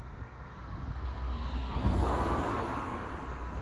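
A car passing close by on the road, its tyre and engine noise swelling to a peak about two seconds in and then fading, over a steady low rumble of traffic.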